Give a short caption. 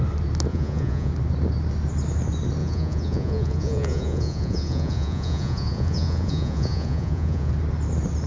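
Small fire of dry twigs and grass crackling with a few sharp pops, while a songbird sings two runs of high, descending notes over a low steady rumble.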